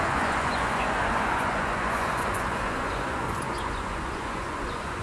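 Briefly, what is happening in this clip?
Outdoor background noise that slowly fades, with a few faint bird chirps and low rumble on the microphone.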